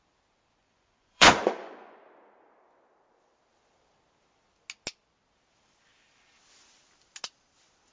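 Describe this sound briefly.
Cap-and-ball black powder revolver firing three shots, each report loud and trailing off in a long echo, the first at once.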